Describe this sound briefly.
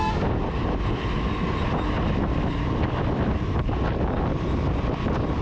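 Steady wind rush on the microphone of a moving motorcycle.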